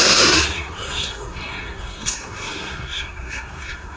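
A woman's short breathy vocal sound, lasting about half a second, then a quiet room with one faint click about two seconds in.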